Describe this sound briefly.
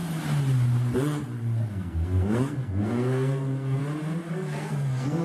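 Small rally hatchbacks' engines revving hard up a narrow cobbled street. The engine note climbs and drops several times as the drivers shift gears and lift off the throttle.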